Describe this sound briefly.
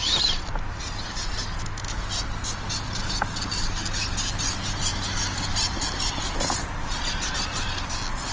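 A 1/18-scale Axial Capra UTB18 RC rock crawler climbing over rocks: a thin, high electric-motor and gear whine under small clicks and scrapes of tyres and chassis on stone.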